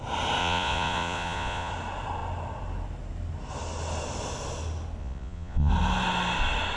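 A woman breathing slowly and deeply through the nose and throat while holding a yoga pose: long hissing breaths with short pauses between them. About six seconds in, a louder breath gusts onto the microphone with a low rumble.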